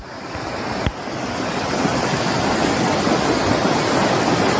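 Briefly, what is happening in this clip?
Muddy floodwater rushing in a torrent across a road, a steady wash of water noise.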